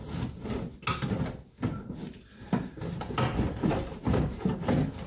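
Irregular clicks and knocks of hand tools and small metal and plastic parts being handled while a box is unbolted from a car's bulkhead, coming faster in the second half.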